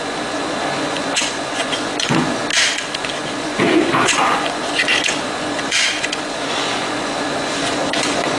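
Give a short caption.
Belomo Chaika-II half-frame film camera being handled: a string of sharp, irregular mechanical clicks and short scrapes from its metal body and controls.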